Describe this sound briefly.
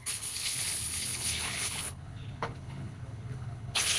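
Compressed-air blow gun blasting dirt and cleaner off the disassembled monoshock's seals and parts: three long hissing blasts with short pauses between them.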